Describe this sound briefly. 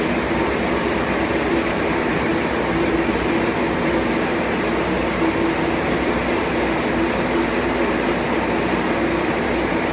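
Screw air compressor running steadily: a constant machine hiss with an even low hum.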